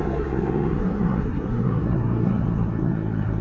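Suzuki Raider F.i motorcycle's single-cylinder four-stroke engine running under way, its note falling slowly as the bike eases off.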